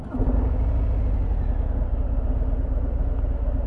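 Harley-Davidson Fat Bob's Milwaukee-Eight 107 V-twin pulling away. It gets louder about a third of a second in, then runs steadily.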